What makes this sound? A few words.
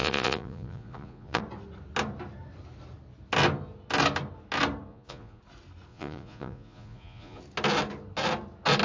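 screwdriver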